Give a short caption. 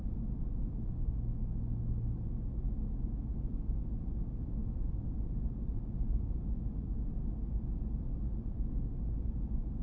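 RAM 3500 pickup with the 6.4 HEMI V8 driving slowly on a snow-covered road, heard from inside the cab.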